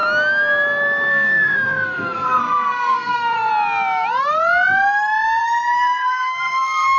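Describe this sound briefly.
Fire truck sirens in three separate passes: first a noisy, slowly falling multi-tone siren.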